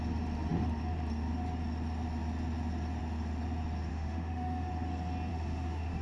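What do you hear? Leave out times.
Heavy diesel engines running steadily, from a JCB tracked excavator working beside a tipper truck: a constant low drone.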